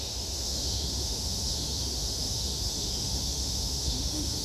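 Steady chorus of insects, an even high-pitched hiss, over a faint low rumble.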